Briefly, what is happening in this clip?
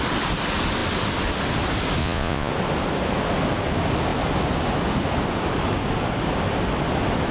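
Loud, steady rush of a swollen mountain stream and waterfall, an even roar of falling water.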